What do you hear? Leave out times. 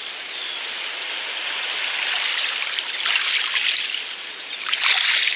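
Light waves washing onto a pebble beach.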